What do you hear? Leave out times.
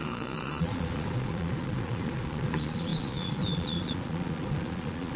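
Songbirds singing outdoors: high trills and short rising-and-falling chirps.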